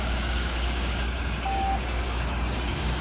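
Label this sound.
truck engine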